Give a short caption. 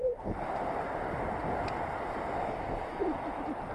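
Wind rushing over the microphone of a camera on a moving bicycle, a steady noisy roar.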